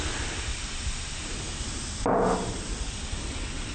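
Apple cider vinegar fizzing as baking soda reacts in it, a steady hiss while the foaming liquid is poured from a cup. One brief louder burst comes about two seconds in.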